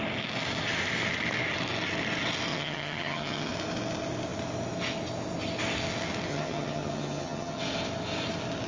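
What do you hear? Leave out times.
Steady hum of running endoscopy equipment with a constant whine. Bursts of hissing come and go.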